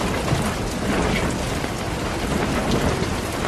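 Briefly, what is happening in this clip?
Strong wind buffeting and flapping a canvas tent, heard from inside: a steady low rumble with a dense crackle of fabric snapping.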